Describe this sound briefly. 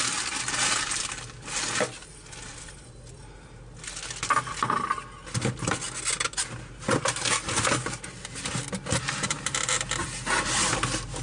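Unpacking a cardboard box by hand: scattered knocks and clicks as the cardboard flaps and packing are handled.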